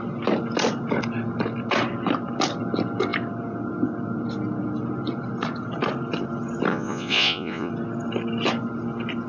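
Irregular sharp clicks and crunchy taps of footsteps on a concrete driveway and of gear being handled, over a faint steady hum.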